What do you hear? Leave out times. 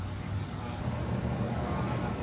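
Corded electric dog clippers buzzing steadily as they are run through a dog's long, shaggy coat.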